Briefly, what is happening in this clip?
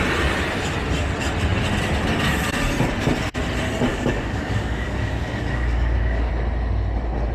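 Hankai Tramway Mo501-type streetcar No. 505, built by Teikoku Sharyo in 1957, running past close by on street track: a steady rumble of wheels and motor on the rails.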